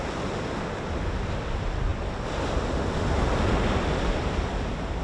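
Ocean surf breaking and washing up the beach, a steady rush that swells as a wave breaks about three seconds in.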